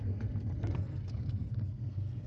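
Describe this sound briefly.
Steady low road and engine rumble heard inside a moving minibus, with a few light knocks and rattles through it.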